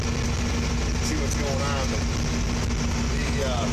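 Diesel engine of a bladed heavy-equipment machine running steadily as it drives, heard from inside its cab, a continuous low rumble with a steady hum.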